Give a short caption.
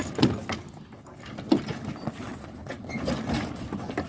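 Sailboat sails and rigging slapping and rattling in irregular knocks as swells roll under the hull, with not quite enough wind to keep the sails full.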